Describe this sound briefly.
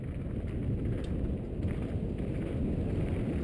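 Giant Glory downhill mountain bike ridden fast down a rocky dirt trail: a steady rough rumble and rattle of tyres over dirt and stones, heard through a helmet-mounted GoPro.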